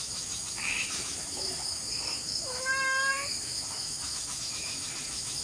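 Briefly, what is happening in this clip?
Evening chorus of crickets and other insects, a steady high-pitched trill.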